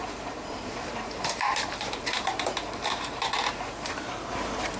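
A quick run of light, sharp clicks and taps from small utensils being handled, a metal tea-ball strainer and a plastic cup, about a dozen over two seconds; the first is the loudest.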